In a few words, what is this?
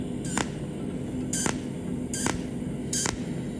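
pulse welder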